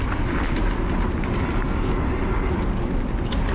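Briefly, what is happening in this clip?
Wind buffeting the microphone of a camera riding on a moving bicycle, with tyres crackling over a gravel track.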